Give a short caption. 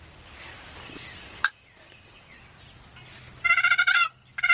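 Turkey yelps made on a hunter's turkey call: a few drawn-out yelps.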